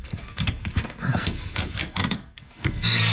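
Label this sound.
cordless drill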